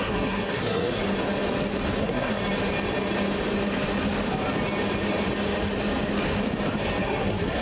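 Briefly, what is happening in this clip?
Freight train of crude-oil tank cars rolling past close by: steel wheels on the rails making a steady rumble with a steady droning tone, unchanging throughout.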